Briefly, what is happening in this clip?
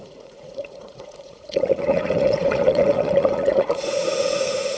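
Scuba diver breathing through a regulator underwater.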